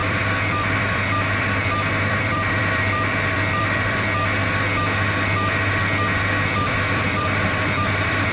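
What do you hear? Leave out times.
News helicopter's engine and rotor noise heard from on board: a steady drone with a strong low hum.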